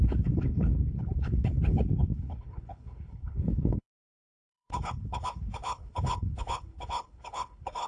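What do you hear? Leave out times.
Chukar partridges calling: long runs of rapid, evenly repeated chuck notes over a steady low rumble.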